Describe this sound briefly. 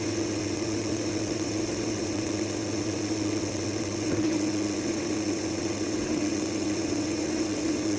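Steady electrical hum with one unchanging tone, picked up inside the RC truck's body; it does not change as the truck drives.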